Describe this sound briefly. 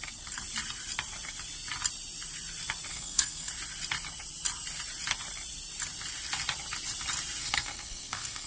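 Small homemade wooden marble machine running.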